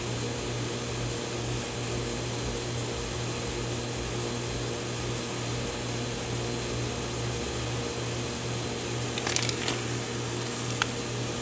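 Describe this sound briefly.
Steady hum of running machinery, a low drone with a few fixed tones over a constant hiss.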